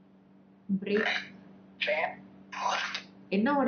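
Necrophonic ghost-box app playing through a phone's speaker: a steady low hum under four short bursts of chopped static and garbled voice fragments, the last one near the end the most voice-like.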